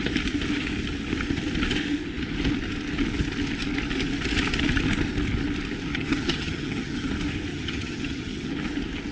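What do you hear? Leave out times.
Mountain bike riding down a dirt trail, heard through the wind buffeting an action-camera microphone: tyre roar and bike rattles under a steady rush of wind.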